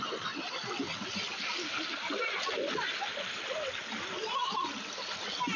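Water pouring from a pipe into a concrete tank, with splashing as people move about in the water.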